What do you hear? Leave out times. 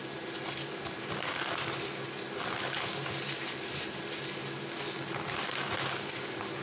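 Dried taro leaves being pulled out of a plastic bag and dropped into a pot: crinkling plastic and crackling dry leaves in irregular bursts.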